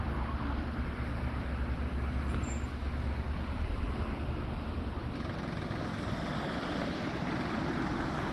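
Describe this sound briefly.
Road traffic: cars and trucks driving past on a snowy street.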